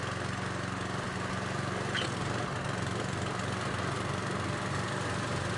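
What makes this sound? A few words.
snowblower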